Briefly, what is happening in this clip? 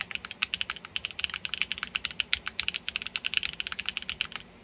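Fast, continuous typing on a GEONWORKS F1-8X V2 custom mechanical keyboard: factory-lubed Diamond Avalon switches in an aluminium plate on O-ring strip mounts with no dampening, under GMK Apollo keycaps. Dense key clacks run on with a few brief pauses.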